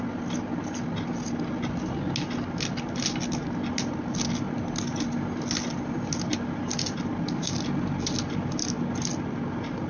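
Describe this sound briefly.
Knife chopping cabbage on a plate: faint, irregular sharp clicks of the blade slicing and tapping the plate, over a faint steady hum.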